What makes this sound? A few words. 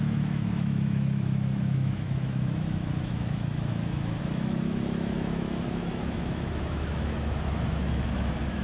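jet engine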